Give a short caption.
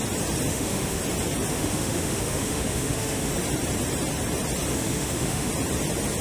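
Steady rushing of river water pouring over a low concrete weir, a constant even roar with no breaks.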